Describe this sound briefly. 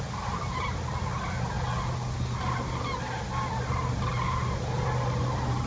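A large flock of migrating common cranes calling in flight: many faint trumpeting calls overlapping without pause. Beneath them is a low steady hum.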